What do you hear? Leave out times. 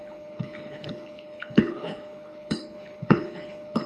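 Eating up close: chewing and mouth sounds, with irregular sharp clicks of a fork against a plate as food is cut and picked up, over a faint steady hum.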